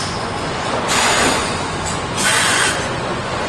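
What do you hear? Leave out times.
Industrial machine running steadily.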